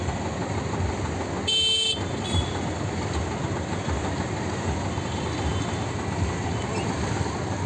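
A vehicle horn gives one short toot about one and a half seconds in, over steady street noise.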